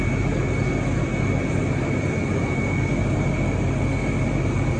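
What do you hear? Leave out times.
Steady machine hum with a thin high whine.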